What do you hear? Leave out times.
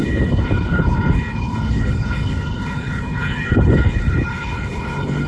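San Diego trolley light-rail car passing, its electric drive giving a steady high whine of several tones over a low rumble.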